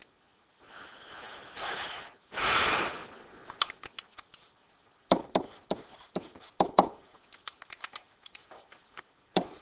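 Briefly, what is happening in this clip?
Light, irregular tapping and clicking from hand work at a desk while a calculation is written out and worked through.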